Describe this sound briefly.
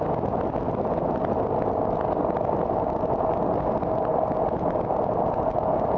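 Steady road and engine noise of a car being driven at an even pace, with a faint constant hum.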